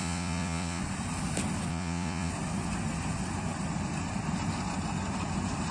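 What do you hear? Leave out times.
Combine harvester running steadily as it cuts wheat, a continuous low drone of engine and threshing gear.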